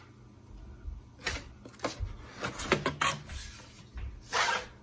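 Rustling and light knocks of cardboard as a rigid gift box is handled and its hinged lid lifted open, with a longer brushing rustle about four and a half seconds in.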